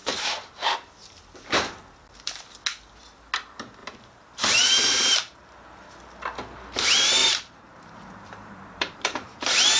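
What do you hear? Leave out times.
Cordless drill-driver unscrewing screws from a copier touch-panel unit's plastic housing.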